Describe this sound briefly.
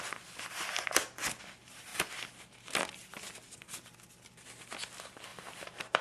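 US paper bills, a stack of 50s and 20s, handled and flipped through by hand.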